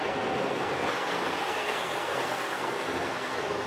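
JR Hokkaido H100 diesel-electric railcar moving past close along the platform, its engine running steadily with wheel noise on the rails.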